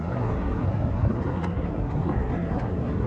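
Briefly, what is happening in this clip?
A loud, steady low rumble that holds unchanged throughout.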